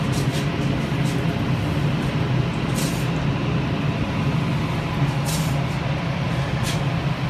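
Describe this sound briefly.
Wind tunnel fans running steadily, a constant low rumble of rushing air, with a few faint brief hisses on top.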